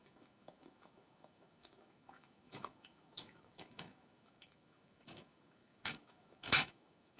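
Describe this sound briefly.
Crunching and chewing of dry baked clay-pot pieces coated in white chalk paste, close to a clip-on microphone.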